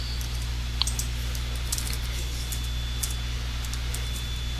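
Typing on a computer keyboard: light, irregular key clicks over a steady low hum.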